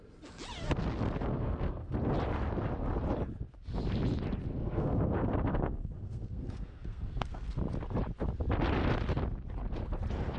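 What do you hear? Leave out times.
Nylon fabric of an Eskimo pop-up ice-fishing shelter rustling and flapping in irregular bursts as gloved hands grab and pull it down, with wind rumbling on the microphone.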